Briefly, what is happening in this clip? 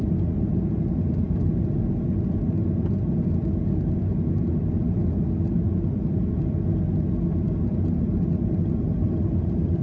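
Boeing 737-800's CFM56-7B turbofan engines and airflow heard inside the passenger cabin as a loud, steady, deep drone that does not change.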